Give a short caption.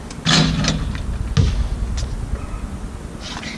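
Basketball bouncing on a stone patio.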